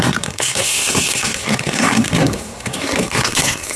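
Shattered bulletproof glass and plastic laminate being handled and scraped, a knife blade digging at a bullet stuck in the plastic. A run of crackling clicks and scrapes, with a longer hissing scrape about a second in.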